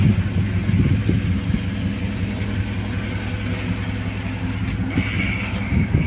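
An engine idling steadily, a low even hum, with a few low thumps near the end.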